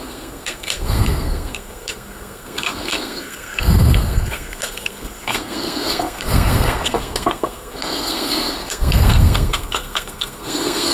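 Small clicks and light rattles of tools and parts being handled on a workbench, with soft muffled bumps every couple of seconds.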